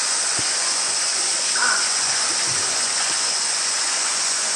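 Steady rushing hiss of running water, with faint voices now and then.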